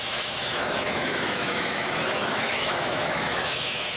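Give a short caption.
Gas torch flame hissing steadily as it is played around a copper transmission-line flange, slowly heating the joint up to solder-melting temperature.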